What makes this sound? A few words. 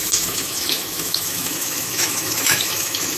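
water tap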